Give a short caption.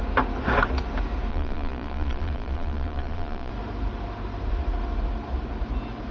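Desktop computer's cooling fans running with a steady drone and low rumble as the overclocked PC restarts after a blue-screen crash.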